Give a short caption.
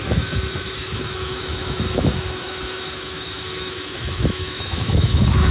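Cordless drill spinning a wire wheel brush against rusty diamond-plate steel, scouring off loose flaking rust. A steady motor whine.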